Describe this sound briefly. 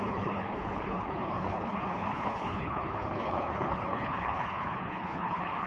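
Steady highway traffic noise rising from below.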